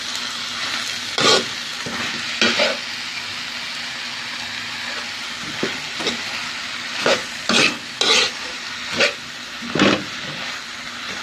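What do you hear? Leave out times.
Shredded cabbage sizzling as it is stir-fried in a pan, with a metal utensil scraping and clacking against the pan in irregular strokes.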